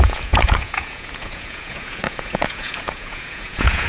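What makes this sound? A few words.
water splashing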